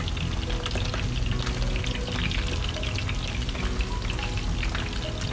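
Two butterflied, vinegar-marinated milkfish (daing na bangus) frying in hot oil in a nonstick pan: a steady crackling sizzle full of small pops. The fish were patted dry with paper towels, so the oil sizzles without heavy spattering.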